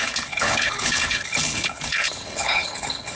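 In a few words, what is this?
pouring into pot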